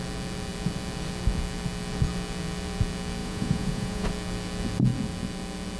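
Steady mains hum with several low thuds from a microphone being handled on its stand; the loudest thud comes about four and a half seconds in.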